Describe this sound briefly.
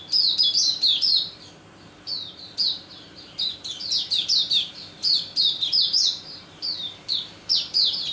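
White-eye (mata puteh) songbird singing in quick phrases of rapid, high, falling chirps.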